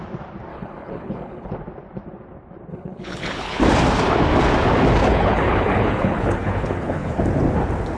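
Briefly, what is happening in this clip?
Rain falling with low rolling thunder, a steady rushing hiss over a deep rumble.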